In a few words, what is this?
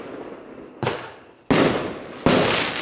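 firework cake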